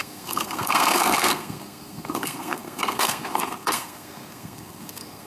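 Hard plastic wheels of a toddler's push-along walker toy rattling over an asphalt driveway in two short stretches, followed by two sharp clicks less than a second apart.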